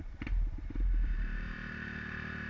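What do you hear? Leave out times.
Kawasaki KLX150 dirt bike's single-cylinder four-stroke engine running under throttle, with a few sharp knocks from the bike over rough ground.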